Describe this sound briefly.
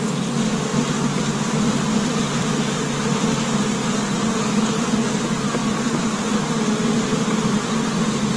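Many honey bees buzzing at a hive entrance: a steady hum, now and then a single bee's buzz rising and falling as it flies close past.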